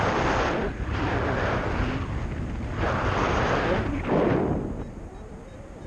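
Wind buffeting the camera microphone in flight under a paraglider, a rough rumbling rush in gusts that eases off about four and a half seconds in and picks up again near the end.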